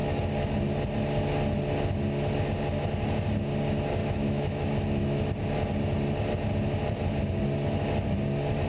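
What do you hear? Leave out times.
Porsche 911 GT3 R race car's flat-six engine, heard onboard, running steadily at one engine speed with no revving or gear changes.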